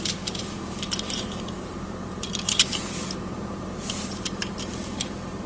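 Light clicks and taps of a die-cast toy bus being handled and turned over in the fingers, with fingernails and plastic wheels knocking against it; the sharpest tap comes about two and a half seconds in. A faint steady hum runs underneath.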